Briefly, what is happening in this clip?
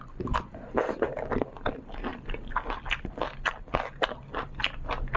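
Close-up crunching and chewing of tanghulu, the hard sugar glaze on the candied red fruits cracking in many quick, irregular crackles.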